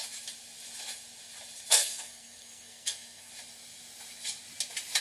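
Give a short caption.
Chia seeds poured into a metal bowl of broken taco shells and chips.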